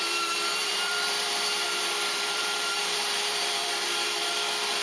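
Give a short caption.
A DeWalt compact router on a CNC machine runs steadily while its carbide ball-nose bit roughs out wood at shallow passes. Over it the machine's motors whine in pitches that come and go as the axes move.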